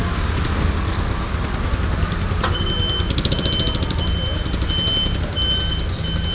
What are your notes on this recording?
Sitting on the corner street, Traffic Sound